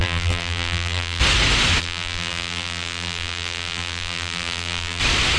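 A stream of loose salt pouring from a conveyor discharge chute onto a salt pile, making a steady rain-like hiss.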